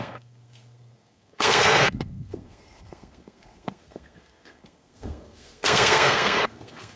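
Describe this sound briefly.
Gunfire.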